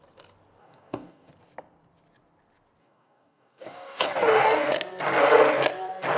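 An electric drill with a mixing paddle starts about three and a half seconds in and runs loudly in surges about once a second, stirring two-part polyurethane foam in a cup. Before it, a few light knocks from plastic cups being handled.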